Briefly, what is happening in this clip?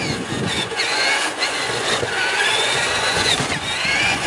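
Traxxas Telluride RC truck driving on asphalt, heard from a camera riding on it: the electric motor's whine rises and falls with the throttle over a steady rumble of drivetrain and tyres. Two short bursts come first.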